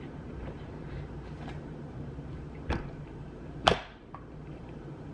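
Two sharp hand claps about a second apart, the second louder, over a faint steady room hum.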